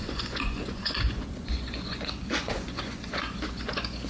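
A person chewing a mouthful of McRib pork sandwich with the mouth closed: faint, irregular short mouth clicks.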